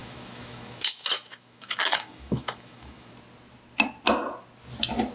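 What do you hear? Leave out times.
Small nickel-plated metal parts of an antique telephone being handled and fitted by hand: irregular light clicks and taps of metal on metal.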